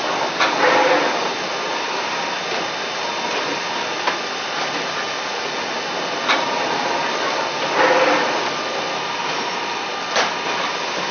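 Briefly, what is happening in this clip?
Automated palletizing machine running while it stretch-wraps a pallet of water jugs: a steady mechanical whir with a faint constant tone. A few short louder swells and occasional sharp clicks come from the machinery.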